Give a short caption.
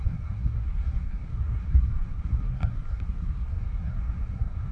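Electric motor and propeller of a Skyhunter FPV plane whining steadily in flight, heard from the plane's own microphone. The pitch steps up and down a few times as the throttle changes. Heavy wind rumble from the airflow lies underneath.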